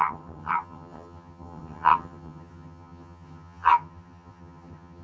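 Small dog barking on a leash: four short single barks spaced out over a few seconds, the last two louder.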